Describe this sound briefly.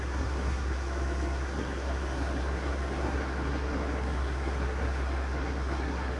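Steady low hum and rumble of a diesel railcar's engine, with a faint steady drone above it and no clear changes or knocks.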